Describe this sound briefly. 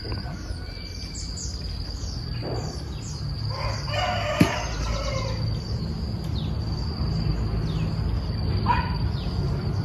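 Outdoor rural ambience: a steady high-pitched insect drone over a low rumble.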